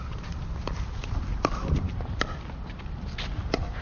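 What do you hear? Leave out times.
Pickleball play.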